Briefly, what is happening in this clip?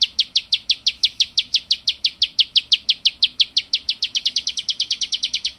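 A small songbird calling in rapid, even trains of high clicking chirps, a dry rattling "klik-klik" call. Four long runs.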